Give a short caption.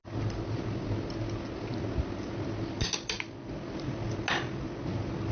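Chopsticks tapping against a plate while spiced raw beef cubes are mixed.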